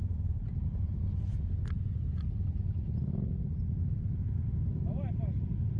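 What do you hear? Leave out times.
Motorcycle engines idling steadily close by, with faint voices in the background.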